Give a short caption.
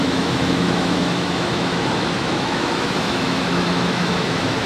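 São Paulo Metro train standing at the platform, its equipment giving a steady hum and whir over the station's noise.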